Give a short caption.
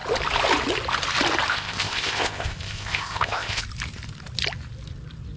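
Muddy pond water sloshing, splashing and pouring as a woven bamboo basket is worked through the water and lifted, draining through its weave.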